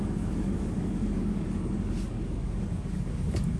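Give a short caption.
Steady low rumble inside a stationary air-conditioned passenger train carriage, with a few short clicks and knocks.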